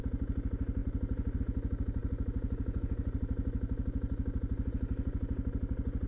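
Suzuki DR650's single-cylinder four-stroke engine running steadily under way, a fast, even beat of firing pulses that holds the same pace throughout.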